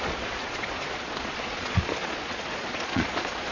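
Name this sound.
digging tool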